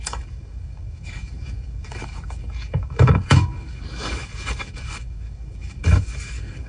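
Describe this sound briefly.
Paper towel rubbing and crinkling against the plastic case and display window of a vintage Panasonic calculator, faint and uneven.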